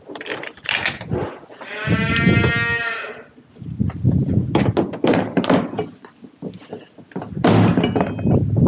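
A farm animal bleats once, a wavering call lasting about a second and a half, among scattered knocks and clatters of handling.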